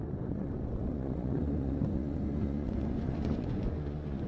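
Motorcycle on the move: its engine running under low wind noise on the microphone, with a faint steady engine tone coming through about halfway in.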